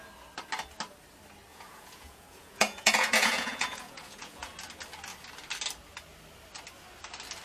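Hands handling the fuel-pump unit on a scooter's fuel tank: scattered small clicks and knocks of plastic and metal parts, with a louder scraping rustle about three seconds in.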